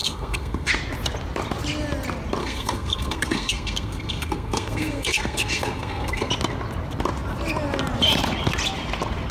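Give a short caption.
Tennis ball struck by rackets and bouncing on the court during play, a series of sharp pops scattered throughout.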